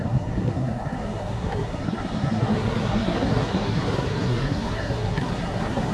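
A steady, low rushing noise like moving water, with faint scattered ticks above it.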